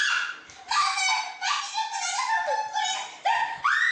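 Two girls' high-pitched wordless cries, a string of about six short loud calls that slide up and down in pitch.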